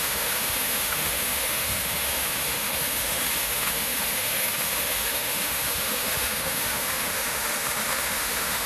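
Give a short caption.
An artificial rock waterfall and fountain jets splash into a garden pond: a steady rush of falling water.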